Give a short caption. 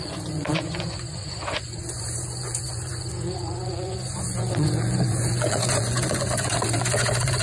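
Bumblebees buzzing as they are shaken out of a plastic vacuum-collection bottle into a nest box.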